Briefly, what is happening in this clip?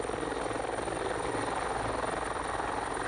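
Bell 412EPi helicopter hovering close by: steady loud rotor and twin-turbine noise with a high turbine whine on top.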